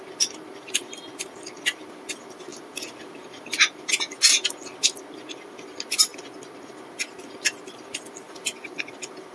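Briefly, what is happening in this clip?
Close-up eating sounds of a person chewing: irregular wet mouth clicks and smacks, a few sharper than the rest, over a steady faint hum.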